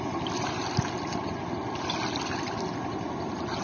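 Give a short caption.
Shallow river water swishing and trickling steadily as a long-handled hand net is drawn through it, with a few faint knocks.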